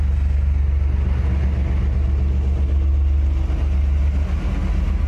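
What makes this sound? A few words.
diesel locomotive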